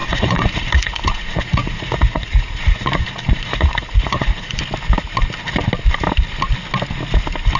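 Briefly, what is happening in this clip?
Mountain bike ridden fast over a dirt forest trail, heard from a camera riding on the bike or rider: a constant irregular clatter of knocks and rattles as it hits bumps, over tyre noise and a low rumble.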